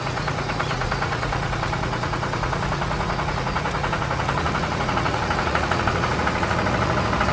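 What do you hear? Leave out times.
Steady rain hiss.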